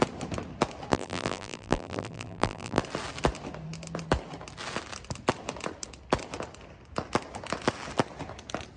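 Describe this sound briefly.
Aerial fireworks going off: a rapid, irregular series of sharp pops and bangs.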